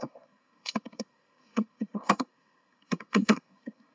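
Computer keyboard keys clicking as text is typed: about a dozen separate keystrokes in small clusters of two to four, with short pauses between.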